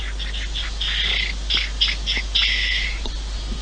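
Bird chirping: a quick string of short, high chirps lasting about three seconds.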